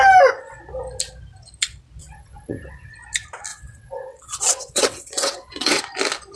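A rooster crows once at the start, one call of about a second that falls in pitch at its end. Then crisp crunching and chewing of fried baby crab close to the microphone, turning into a quick run of sharp crunches in the last few seconds.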